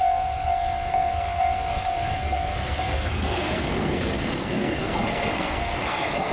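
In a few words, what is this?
freight train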